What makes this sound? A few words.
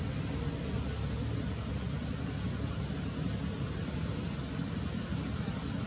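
rumble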